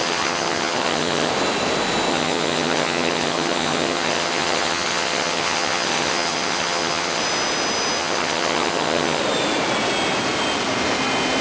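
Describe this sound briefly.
Westinghouse J34 turbojet running on a test stand.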